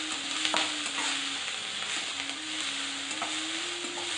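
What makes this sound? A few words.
frying vegetables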